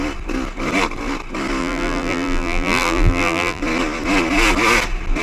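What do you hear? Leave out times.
Two-stroke dirt bike engine revving up and down as the throttle is worked, pulling uphill on a rocky trail. Short knocks and clatter of the bike over rocks run through it.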